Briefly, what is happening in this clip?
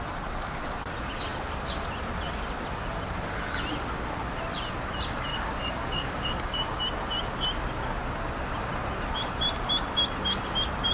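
Ducklings peeping: two runs of about eight short, evenly spaced high peeps.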